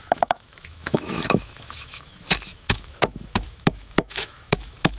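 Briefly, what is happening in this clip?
Wooden pestle pounding garlic and red chillies in a wooden mortar, grinding them into a paste. After a few scattered knocks.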